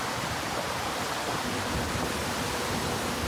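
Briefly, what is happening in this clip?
Steady, loud road and engine noise of traffic echoing inside a rock road tunnel.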